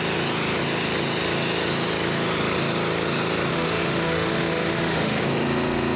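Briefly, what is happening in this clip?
Petrol-engine pressure washer running steadily under load, its engine drone mixed with the hiss of the water jet.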